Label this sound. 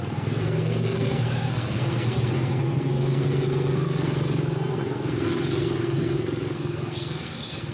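vehicle engine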